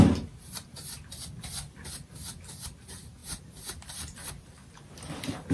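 Wide-toothed hair pick raked repeatedly through thick, dry curly hair: a soft scratchy rustle about three strokes a second. A louder knock and rustle of handling comes in the first half-second.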